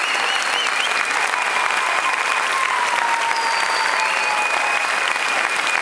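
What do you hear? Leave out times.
Large theatre audience giving a standing ovation: dense, steady clapping, with voices calling out over it.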